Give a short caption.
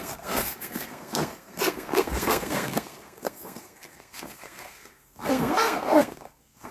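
Zipper of a padded fabric TSRC drone carrying case being pulled open in a series of short, irregular strokes.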